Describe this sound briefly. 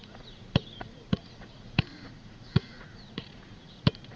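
A football being juggled on foot and knee.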